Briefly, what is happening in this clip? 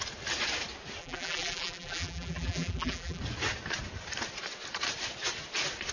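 Dry cut branches and twigs of a Japanese apricot tree crackling and rustling as they are handled and pulled through brush, with footsteps in dry grass: faint, irregular snaps and clicks.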